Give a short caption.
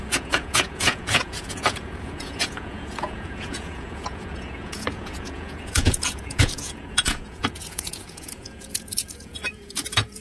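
Food-prep handling sounds.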